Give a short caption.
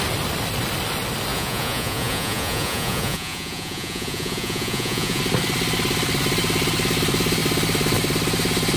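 Sawmill band saw running and ripping a bark-edged wood slab lengthwise, a loud steady cutting noise.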